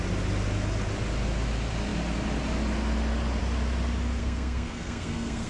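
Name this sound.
bus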